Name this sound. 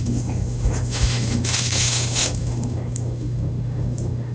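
crinkle toy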